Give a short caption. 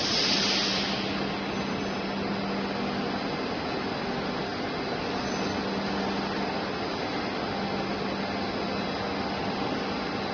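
Plastic pipe production machinery running: a steady hum over an even mechanical drone.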